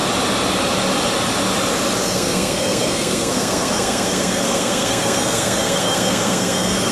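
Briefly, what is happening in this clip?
Boeing 777-200LR's GE90 turbofan engines running at low taxi thrust close by: a loud, steady rush with a high whine in it.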